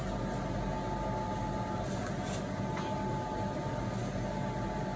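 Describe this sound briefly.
Steady machinery hum with a thin constant whine, unchanging throughout, with a few faint light clicks and ticks from hands working a rubber hose onto its fitting.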